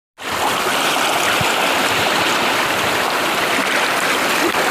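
Small waves lapping gently on a lakeshore: a faint, even wash starting about half a second in, with one sharp click near the end.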